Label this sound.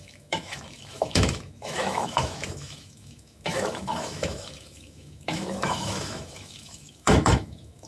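stirring spoon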